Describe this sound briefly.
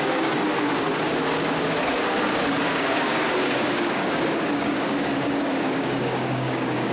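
Engines of a pack of dirt-track stock trucks racing around the oval, several running at once in a steady, loud drone.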